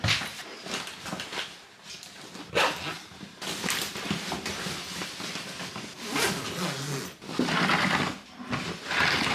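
Luggage being handled on a wooden floor: a series of short scuffs, bumps and rustles as a large rolling suitcase is stood upright and a smaller wheeled bag is set down beside it.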